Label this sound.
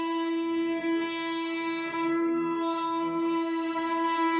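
train horn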